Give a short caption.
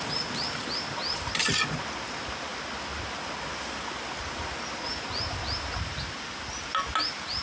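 A bricklayer's trowel tapping bricks down into their mortar: runs of three to six quick, sharp, ringing taps, repeated a few times, with a few single knocks and scrapes between.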